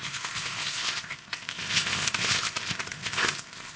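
Clear plastic bag crinkling and rustling as a nylon NATO watch strap is pulled out of it, loudest about halfway through.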